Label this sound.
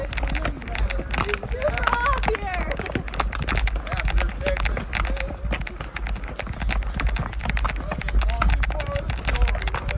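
horse hooves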